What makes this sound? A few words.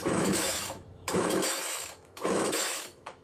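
leaf blower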